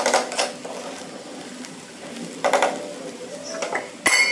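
Metal spoon scraping and clinking against a non-stick kadai while stirring cooked okra and potatoes, in three short bursts: at the start, a little before three seconds in, and near the end.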